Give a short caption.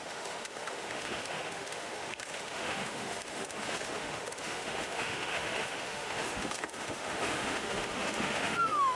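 Steady rain falling, with many small drop ticks over an even hiss.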